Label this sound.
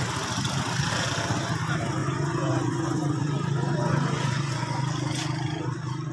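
engine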